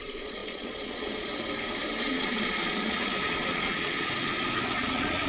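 All-metal handheld bidet sprayer spraying water into a toilet bowl, its steady hiss growing louder as the T-valve is opened further toward full pressure.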